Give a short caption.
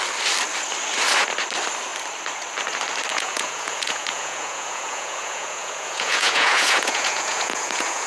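Footsteps crunching on dry fallen leaves and gravel along a creek bank, irregular.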